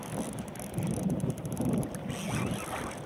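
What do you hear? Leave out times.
Choppy sea water slapping and splashing against a kayak hull, with wind buffeting the microphone in uneven gusts.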